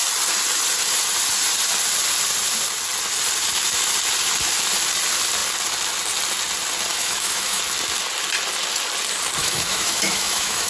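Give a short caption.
Food frying in a hot pan, a steady sizzle with a few sharp clicks.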